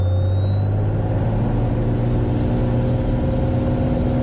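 Cessna 182T's Lycoming IO-540 six-cylinder engine and propeller coming up to full takeoff power. The pitch rises over the first two seconds or so, then holds steady as the takeoff roll begins.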